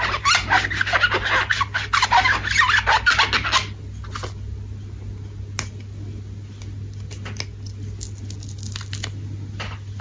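Ink-covered stamps on a clear acrylic stamping block being scrubbed clean with quick, scratchy rubbing strokes for about three seconds, followed by quieter handling with a few scattered light clicks and rustles.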